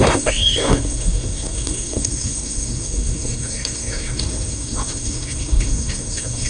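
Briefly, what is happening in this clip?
A steady, high-pitched drone of insects.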